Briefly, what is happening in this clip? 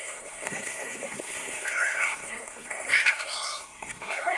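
Pond water splashing and sloshing as people wade and move in it, with children's high-pitched voices calling out over the splashing.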